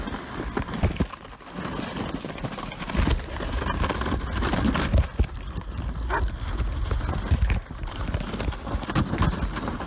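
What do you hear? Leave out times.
Plastic sled being towed up a snowy hill on a homemade rope tow, its hull scraping and rattling unevenly over the snow.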